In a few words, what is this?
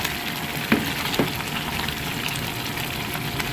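simmering sauce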